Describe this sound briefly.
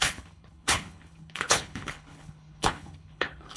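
A metal pole repeatedly smashing the wrecked blue plastic housing and motor of an XU1 jigsaw on stone paving slabs.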